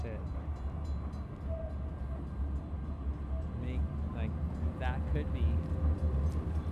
East Village, Calgary, AB, Canada - Hostel
This is my Village
Tomas Jonsson
8 April